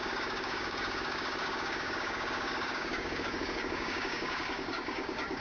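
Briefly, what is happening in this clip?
Belt-driven chaff cutter (toka) running on a small stationary engine, chopping green fodder as it is fed in, with a fast, steady mechanical beat.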